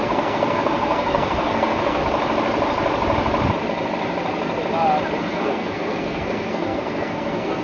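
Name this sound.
vehicle engine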